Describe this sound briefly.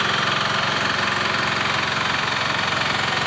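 Small riding lawn tractor engine running steadily as it tows a wagon float past at low speed.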